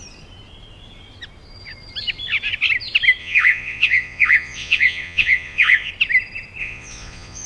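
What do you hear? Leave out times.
Several wild birds calling and singing.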